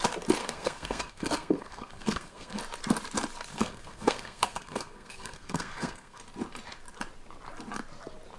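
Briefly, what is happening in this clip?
Siberian husky puppy eating fast from a stainless steel bowl: rapid, irregular crunching and chewing.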